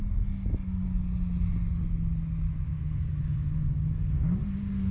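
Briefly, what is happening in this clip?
Historic one-litre Formula 3 race cars' high-revving four-cylinder engines passing on the circuit.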